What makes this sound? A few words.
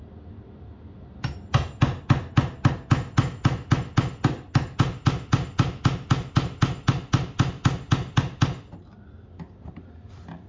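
hammer and chisel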